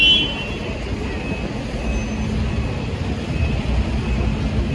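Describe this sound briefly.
Low, steady rumble of motor traffic.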